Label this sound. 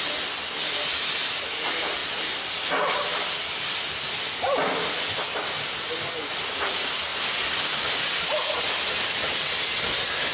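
steam locomotive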